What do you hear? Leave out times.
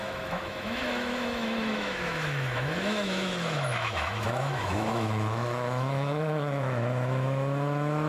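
Rally car engines at full effort.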